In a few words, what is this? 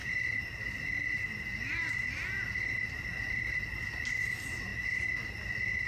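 cricket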